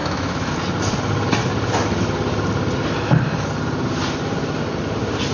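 An engine idling steadily, with one sharp click about three and a half seconds in.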